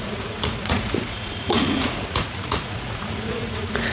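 A few faint, sharp clicks and taps from hands handling a plastic rechargeable LED emergency light near its control knob, over a low steady hiss.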